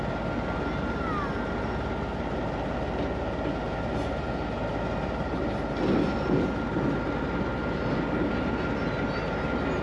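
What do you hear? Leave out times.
Diesel-electric locomotive and train running steadily as it pulls slowly into the station, a continuous rumble with a faint steady whine and a few faint squeaks, heard from the locomotive cab.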